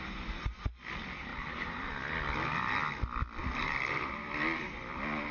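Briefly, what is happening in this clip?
Motocross bike engine heard from a helmet-mounted camera, its pitch rising and falling again and again as the rider opens and shuts the throttle round the track.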